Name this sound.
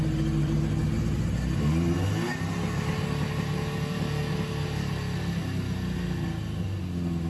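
motorcycle engine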